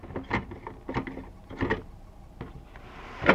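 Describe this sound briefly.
Hands handling a boxed plastic toy recycling truck.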